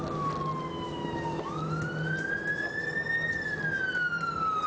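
Emergency vehicle siren sounding a slow wail. Its pitch falls, turns and climbs again about one and a half seconds in, then starts falling once more about three and a half seconds in, over a steady low hum.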